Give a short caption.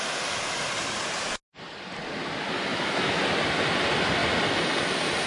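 Steady rush of a small waterfall spilling over rock into a pool.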